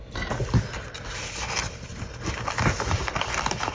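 Paper rustling and crinkling with small irregular clicks, as the pages of a handmade paper journal and a loose paper insert are handled.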